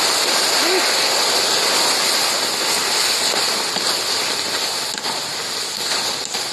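Thick sauce boiling and sizzling in a wide aluminium wok over a wood fire as dough balls go in and are stirred with a ladle: a steady hiss that slowly fades, with a few sharp clicks from the ladle or popping bubbles in the second half.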